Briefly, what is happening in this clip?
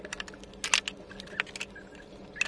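Irregular light clicks, taps and knocks as the panels and door of a toy play kitchen are handled and fitted together during assembly.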